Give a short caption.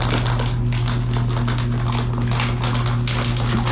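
Plastic bag of Smurf gummies being handled and opened, crinkling with a continuous run of quick, irregular crackles.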